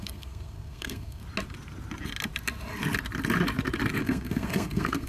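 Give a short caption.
Energy-saving light bulb being unscrewed from the screw socket of a lamp fixture.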